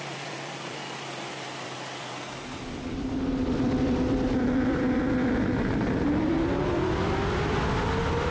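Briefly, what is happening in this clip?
Car engine at full throttle, heard from inside the cabin during a high-speed roll race: a steady cruising note.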